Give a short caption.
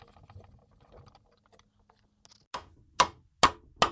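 Mallet knocking a wooden rail down onto a post to seat a mortise-and-tenon joint.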